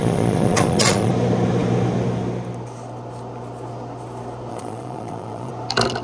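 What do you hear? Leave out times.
A kitchen appliance's steady electric hum.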